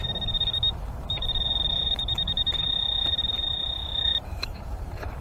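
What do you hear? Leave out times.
Scraping, crunching and clicking, typical of dry soil being handled and dug.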